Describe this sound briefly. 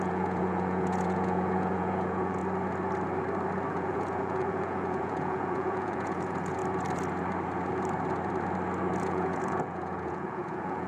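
Ford Focus RS with a Stage 1 tune, its exhaust note heard from the rear of the car while driving: a steady drone at an even engine speed over road and wind noise.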